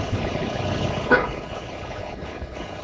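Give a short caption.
A motorcycle running steadily along a street.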